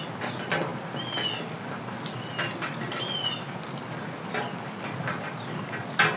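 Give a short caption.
Rain dripping and pattering in a thunderstorm, with scattered sharp drips.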